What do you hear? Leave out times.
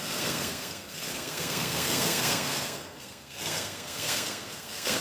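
Woven plastic sacks of coal rustling and scraping as they are pulled from a stack and handled. The rustle swells and fades several times, with a few short knocks.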